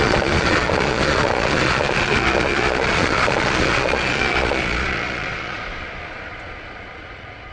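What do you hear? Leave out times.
A train passing the level crossing, its wheels clicking over the rail joints.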